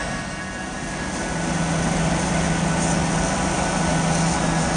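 Steady cabin noise of a passenger aircraft in flight: engine drone with a strong low hum and the rush of air over the fuselage. It dips slightly about a second in, then holds steady.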